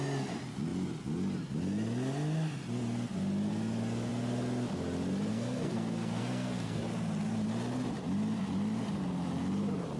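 A lifted 4x4's engine revving up and down over and over, the throttle pressed and eased about once or twice a second, as it crawls over icy rocks.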